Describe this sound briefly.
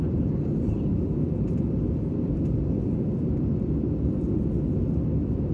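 Steady low roar of an Airbus A320's engines and rushing air, heard inside the passenger cabin in flight.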